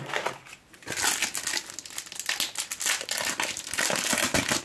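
Foil Topps Match Attax trading-card pack crinkling as it is handled and torn open, with irregular crackles and rustles.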